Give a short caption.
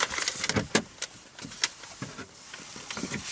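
Handling noises: a leather owner's manual wallet and its paper booklets rustling, clicking and knocking as they are closed and put away in a car's front passenger area.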